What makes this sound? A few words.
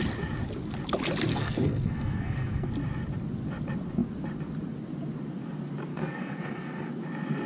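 fish splash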